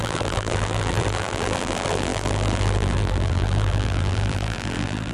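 Outboard motor running at speed on a small open boat, a steady low hum under water rushing past the hull and wind buffeting the microphone. The engine's hum drops away near the end.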